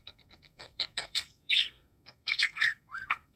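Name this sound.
budgie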